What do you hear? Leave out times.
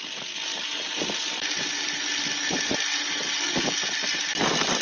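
Wood lathe running steadily with its motor humming.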